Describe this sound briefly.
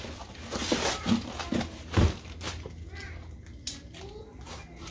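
Plastic packaging crinkling and cardboard rustling as parts are pulled from a shipping box.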